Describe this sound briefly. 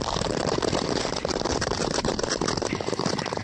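Nordic skate blades crunching and scraping over snow-covered natural lake ice, a dense crackle of tiny clicks.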